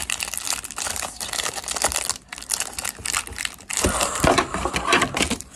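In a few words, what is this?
plastic wrapper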